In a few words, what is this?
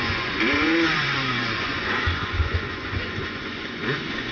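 motorcycle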